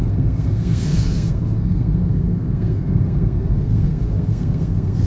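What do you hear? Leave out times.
Car driving in city traffic, heard from inside the cabin.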